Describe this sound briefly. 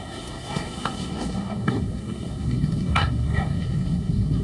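Scattered light clicks and clinks over a low steady hum.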